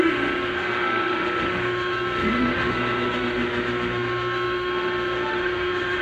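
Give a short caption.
A steady electrical hum made of several held tones, with a few faint knocks and rustles.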